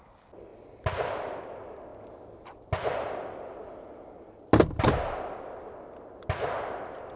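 Gunshots about every two seconds, each a sharp crack trailing off in a long echo; around the middle two come close together.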